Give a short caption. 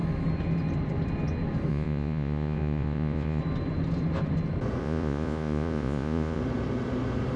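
Farm tractor with a front-end loader, its engine running steadily while the loaded bucket is carried and dumped.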